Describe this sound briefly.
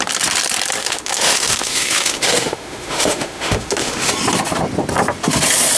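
Thin clear plastic bags around plastic model-kit runners crinkling as they are handled and turned over, in irregular bursts with short pauses.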